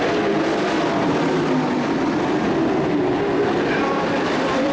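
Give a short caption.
A field of dirt-track racing pickup trucks running at full throttle together at the green-flag start. Their engine notes overlap in a loud, steady drone with several pitches at once.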